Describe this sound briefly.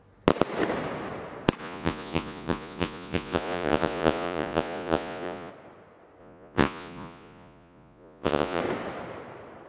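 TNT Pyro 'Fata Morgana' firework battery firing in waves: each volley starts with sharp launch reports.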